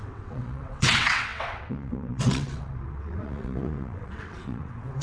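Four sharp .22 LR revolver shots, spaced over a few seconds, the loudest near the end, over a steady low hum.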